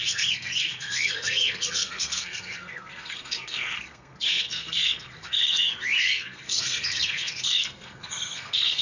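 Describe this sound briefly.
Several cockatiels calling over one another with rapid chirps and squawks.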